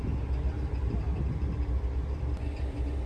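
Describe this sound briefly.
Steady low rumble of a large passenger ferry's engines, heard from its deck as the ship gets under way.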